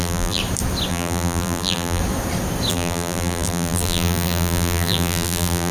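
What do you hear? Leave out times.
House sparrows chirping.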